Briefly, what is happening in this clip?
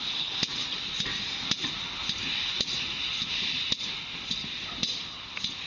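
Collett GWR 2884-class 2-8-0 steam locomotive 3803 moving off, its exhaust beating steadily over a hiss.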